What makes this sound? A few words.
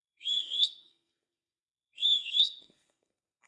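parrot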